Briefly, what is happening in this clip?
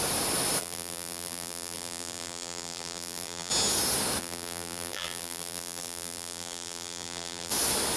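Rainforest ambience: a steady high chorus of insects.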